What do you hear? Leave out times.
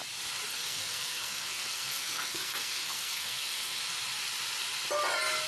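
Prawn heads sizzling in a metal pan with a steady hiss as the water from the prawns cooks off, a perforated steel spatula scraping and tapping against the pan in frequent sharp clicks.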